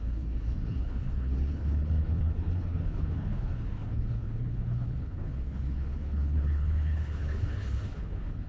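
City street traffic: car engines running and passing in a steady low rumble that swells and eases, with a brief hiss near the end.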